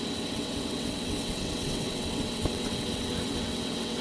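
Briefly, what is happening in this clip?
Sandpaper rubbed by hand over a painted plywood speaker box.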